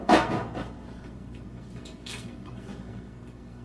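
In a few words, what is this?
knock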